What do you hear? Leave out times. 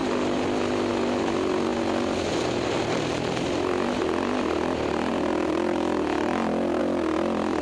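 Race quad (ATV) engine heard from on board at speed, its pitch rising and falling over and over as the throttle and gears change, with steady wind noise on the microphone.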